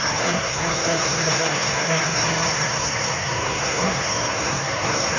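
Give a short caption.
Blade 350QX quadcopter's four electric motors and propellers whirring in flight, the pitch rising and falling as it changes speed to manoeuvre.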